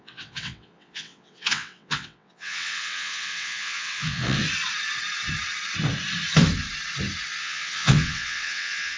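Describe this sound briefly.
Hard plastic LEGO Technic beams, pins and wheels clicking and snapping together as a rover is built by hand, many separate clicks.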